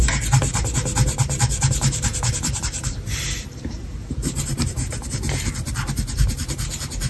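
Colored pencil shading on paper: faint, quick, scratchy strokes with a short break about three and a half seconds in.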